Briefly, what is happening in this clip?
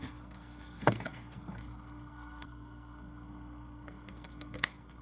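Hard plastic toy playset parts and a paper sticker sheet being handled: scattered light clicks, taps and rustles, over a faint steady hum.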